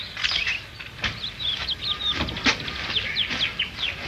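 Small caged bird chirping: an irregular run of short, high chirps, each falling quickly in pitch.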